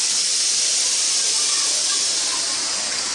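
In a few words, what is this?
hiss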